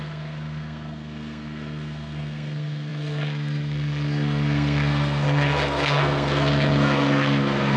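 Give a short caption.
Mikulin AM-38 V12 aero engine running hard, in three cuts. First a dense, loud test-stand run.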